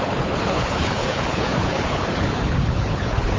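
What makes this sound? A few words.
ocean waves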